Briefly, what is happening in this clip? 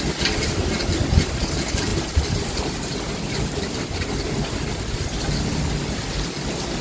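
Steady rain falling: an even hiss of water.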